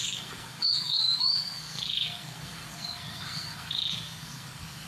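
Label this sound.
animal chirps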